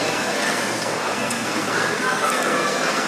Abenteuerhallen - #EVOKE 2011
Before prize giving ceremony